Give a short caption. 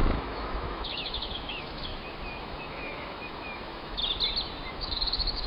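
Songbirds singing in short, repeated high trills over the steady hiss of a trail camera's microphone.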